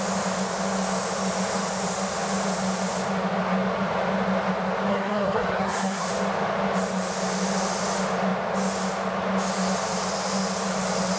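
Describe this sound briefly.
Air spray gun hissing as it lays 2K primer onto a car wing, the hiss stopping and starting many times as the trigger is released between passes. Under it runs a steady hum from the spray booth's air movement.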